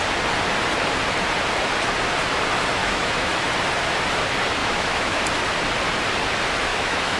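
Flowing water from a stream: a steady, even rush.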